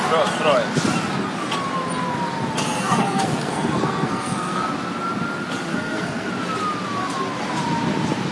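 An emergency-vehicle siren in a slow wail, its pitch falling, rising and falling again over several seconds, above a steady low background rumble.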